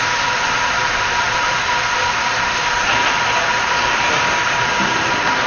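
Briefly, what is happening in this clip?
Pressure washer running with a steady motor whine, its water jet hissing as it sprays onto air-conditioner units.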